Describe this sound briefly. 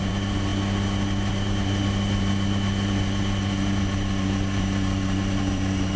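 Triumph Daytona 675R's 675 cc three-cylinder engine running at a fairly steady speed.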